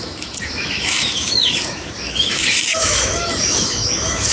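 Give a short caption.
Small birds chirping outdoors, many quick high chirps in close succession.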